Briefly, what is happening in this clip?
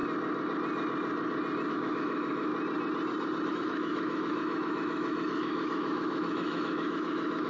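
Radio-controlled Eagle Mach A40G articulated dump truck (a scale Volvo A40G) driving, heard up close from a camera mounted on the truck.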